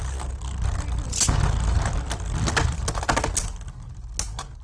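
Two Beyblade Burst Speedstorm plastic spinning tops, Curse Satomb against Super Hyperion, whirring as they spin around a plastic stadium, with sharp clacks each time they collide, several times. The whirring fades near the end as the tops slow down.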